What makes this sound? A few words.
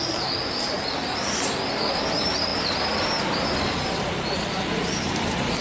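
bird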